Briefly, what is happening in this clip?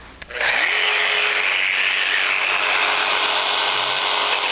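A couple of short clicks as a bench clamp is set on a baseboard.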